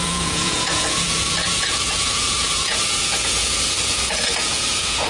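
Steady hiss with a few light metallic clicks, bunched together near the end, as a ball joint separator is fitted on a BMW E39 front control arm ball joint and its bolt is tightened with a wrench.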